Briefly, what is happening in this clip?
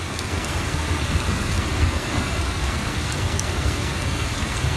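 Heavy rain pouring steadily, with scattered sharp drop hits and a low rumble underneath.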